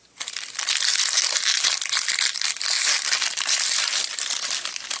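Foil wrapper of a 2018 Topps Chrome baseball card pack crinkling and tearing as it is ripped open by hand, a dense crackle that starts about half a second in and stops just before the end.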